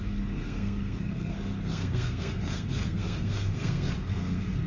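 Steel linear guide block from the Phrozen Sonic Mini 4K upgrade kit pushed back and forth by hand along its rail, its ball bearings making a rolling scrape. The scraping comes as a quick run of short strokes, about five a second, between two and four seconds in; the block sounds not as quiet as a Hiwin one but less noisy than the original.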